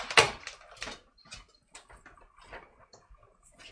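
Small clicks and taps of fingers pressing a front-panel USB header connector onto motherboard pins inside a PC case, with a sharper clack about half a second in.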